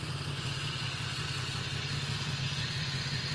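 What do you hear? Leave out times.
2001 Indian Scout's air-cooled V-twin idling steadily, still warming up after a cold start.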